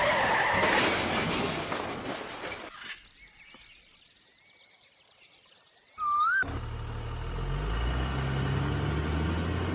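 Vehicle engine sound, added to the toy scene: a loud noisy engine sound for about three seconds, a quieter stretch with a few bird chirps, then a low engine rumble whose pitch climbs slowly through the last few seconds.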